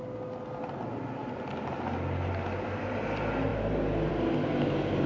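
Low rumble of a motor vehicle, growing steadily louder.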